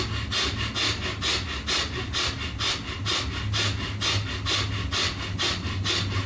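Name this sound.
breathing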